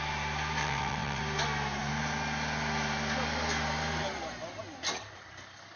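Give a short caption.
Kubota farm tractor's diesel engine running steadily under work.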